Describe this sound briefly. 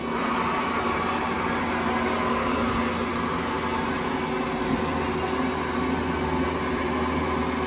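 Steady machinery hum in a shop, made of several fixed tones.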